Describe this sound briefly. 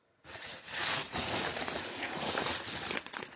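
Plastic bubble mailer crinkling and rustling in irregular bursts as it is opened and handled.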